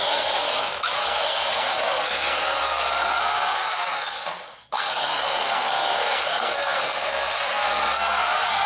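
Cuisinart CEK-30 electric carving knife running, its reciprocating serrated blades sawing through a crusty loaf of bread with a steady buzz. The knife dies away about four and a half seconds in, starts again at once for a second slice, and stops just before the end.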